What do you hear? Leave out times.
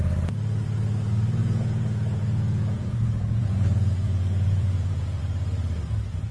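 2021 Polaris RZR XP Turbo's turbocharged twin-cylinder engine running at low speed as the side-by-side creeps forward, its note rising and falling a few times with light throttle.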